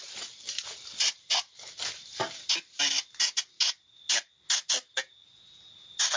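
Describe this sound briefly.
Spirit box sweeping through radio stations.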